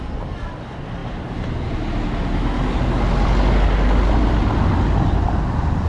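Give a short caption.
A motor vehicle passing close by on a cobbled street.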